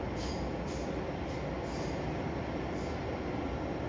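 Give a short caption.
MTR M-Train (Metro-Cammell electric multiple unit) running at speed, heard from inside the car by the doors: a steady loud rumble.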